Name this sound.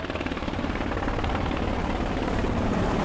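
drone noise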